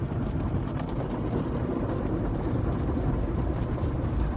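Automatic tunnel car wash running over the car, heard from inside the cabin: a steady rush of water spray and wash machinery with a heavy low rumble.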